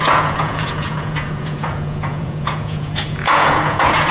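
Steel stud track knocking and scraping against the steel studs of a frame as it is slipped down over them: a sharp clank about a quarter second in, a few light ticks, and louder metal clatter near the end.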